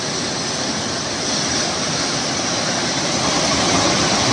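Rough sea surf breaking and washing over the rocks of a breakwater: a steady rush of water that grows a little louder toward the end.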